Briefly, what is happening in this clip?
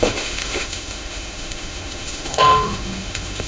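A steel ladle stirring cooked rice in an aluminium pot, with a soft scraping of rice.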